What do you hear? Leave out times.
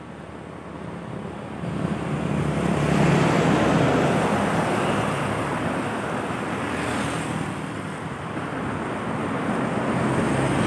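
Road traffic passing close by: buses, trucks, cars and motorcycles driving past one after another.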